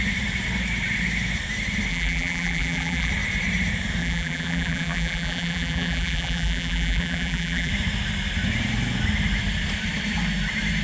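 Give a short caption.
Petrol Toyota hardtop's engine running steadily under load as it crawls along a muddy track carrying logs, with a steady high-pitched whine above the low rumble.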